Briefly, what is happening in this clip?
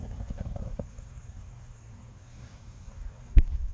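Canoe paddling on calm water: quiet paddle strokes and water gurgling along the hull, with small knocks now and then.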